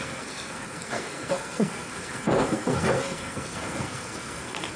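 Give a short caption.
Steady background hiss, with brief voice sounds.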